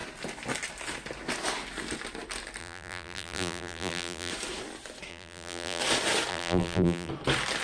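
Thin clear plastic packaging bag crinkling and rustling as a hard-shell drill storage case is worked out of it, with a sharp knock about six and a half seconds in.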